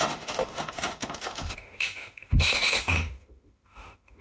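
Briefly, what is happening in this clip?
Clicks and rattles of a DeWalt cordless drill being handled.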